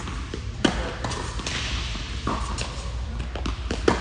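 Tennis rally on an indoor hard court: tennis balls struck by racquets and bouncing, each impact echoing in the hall. The sharpest hits come about a second in and near the end, the latter a sliced backhand, with fainter knocks in between.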